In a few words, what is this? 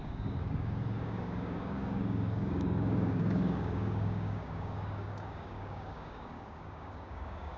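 vehicle engine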